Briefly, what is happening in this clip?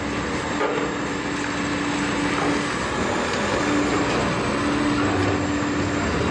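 Hydraulic demolition excavators at work.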